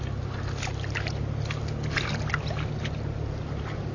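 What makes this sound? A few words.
water splash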